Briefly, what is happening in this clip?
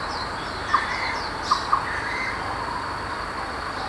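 Forest birds calling.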